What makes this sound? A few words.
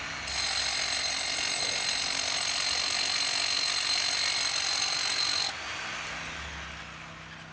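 power drill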